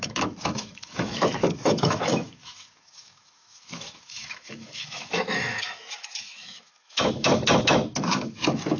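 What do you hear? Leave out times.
Wrenches working at a tight fitting on an old metal tub drain pipe.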